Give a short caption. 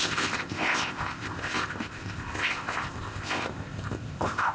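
Tear-away embroidery stabilizer being torn and picked away from the stitching on the back of a fabric face mask.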